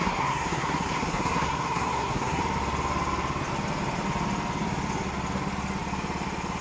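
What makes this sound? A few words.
sawmill engine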